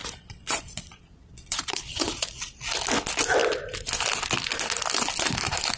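A shiny foil sticker packet being torn open slowly and its wrapper crinkling: irregular crackles, a short pause about half a second in, then denser crinkling.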